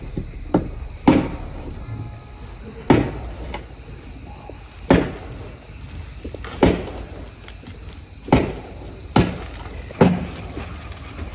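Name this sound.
tool strikes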